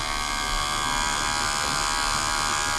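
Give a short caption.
Electric hair clippers buzzing steadily as the blade trims a beard along the neck and jaw.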